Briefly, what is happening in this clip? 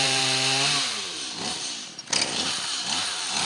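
Gas chainsaw cutting up the branches of a fallen tree, revving up for each cut and dropping back between cuts, about half a dozen times.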